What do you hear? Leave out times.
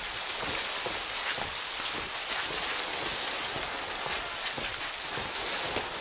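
Sea surf washing onto a sandy beach.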